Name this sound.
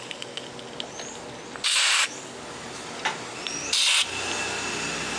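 aerosol spray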